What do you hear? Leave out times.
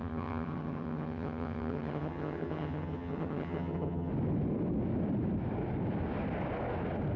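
Airliner engines passing loud and steady, with wind on the microphone.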